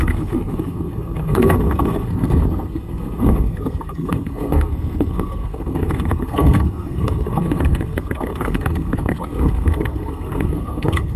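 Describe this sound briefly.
Wind buffeting the microphone of a camera on a boat in choppy water, a steady low rumble with irregular knocks of waves slapping the hull.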